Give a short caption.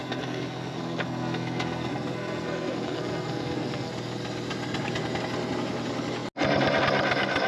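4-inch-scale Foster steam traction engine running.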